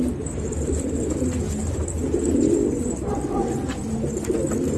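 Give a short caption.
A flock of racing pigeons cooing, many birds at once in a continuous, overlapping warble, with a brief sharper noise standing out now and then.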